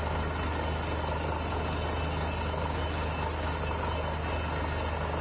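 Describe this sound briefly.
Truck-mounted borewell drilling rig running flat out: the steady low drone of its engine-driven air compressor, mixed with the rushing blast of compressed air driving the air hammer and blowing rock dust up out of the bore.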